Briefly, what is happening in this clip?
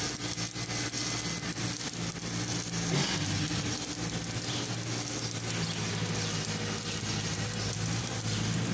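An engine running steadily.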